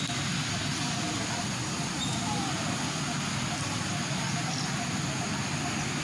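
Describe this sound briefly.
Steady outdoor background hiss and low rumble, with a few faint, brief high chirps and light ticks scattered through it.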